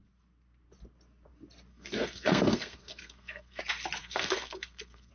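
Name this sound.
plastic packaging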